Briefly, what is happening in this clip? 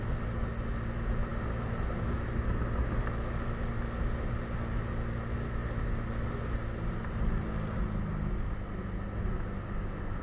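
Motorcycle engine running under way, with road and wind noise.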